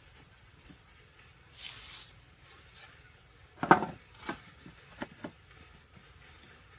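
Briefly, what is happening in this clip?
Insects whine steadily and high throughout.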